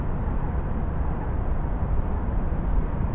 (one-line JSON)
{"title": "Binckhorst, Den Haag - Little Bird", "date": "2012-02-06 18:59:00", "description": "A little bird practicing his diving skills in the cold water between several pieces of floating blocks of ice.\nRecorded using a Senheiser ME66, Edirol R-44 and Rycote suspension & windshield kit.", "latitude": "52.06", "longitude": "4.34", "altitude": "1", "timezone": "Europe/Amsterdam"}